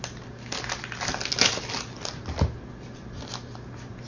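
Plastic crinkling of a bag of card sleeves being opened and handled as sleeves are pulled out, in scattered crackles over about three seconds before it goes faint.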